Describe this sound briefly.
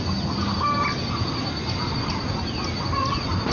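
Insects droning steadily in a high, even pitch.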